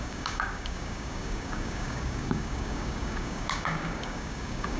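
Small plastic push-buttons on a dashcam being pressed to step through its menu: a few short sharp clicks, a pair about half a second in, one near the middle and another pair near four seconds in.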